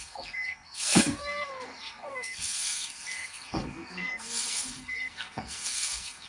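Small birds chirping over and over, with chickens calling now and then. A short, high peep repeats a little more than once a second through it.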